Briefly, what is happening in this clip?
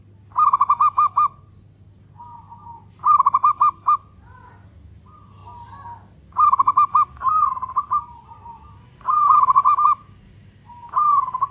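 Zebra dove (local perkutut) singing.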